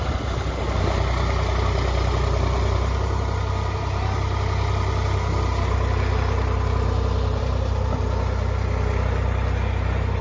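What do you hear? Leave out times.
Sonalika DI 47 RX tractor's diesel engine running steadily as the tractor drives through wet paddy-field mud with a rotavator hitched behind.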